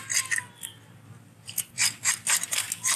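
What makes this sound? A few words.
fish scaler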